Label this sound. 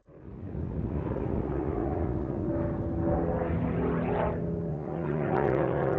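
propeller airplane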